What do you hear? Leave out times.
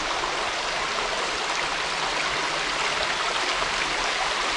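Steady rush of falling water, an even hiss with no breaks.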